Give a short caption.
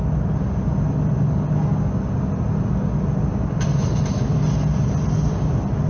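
Steady low engine drone heard from inside a car on a car ferry's vehicle deck.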